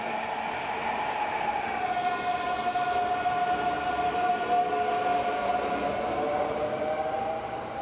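Kintetsu 30000 series Vista EX train with a long, high squeal, steady in pitch apart from a slight waver, and a brief hiss about one and a half seconds in.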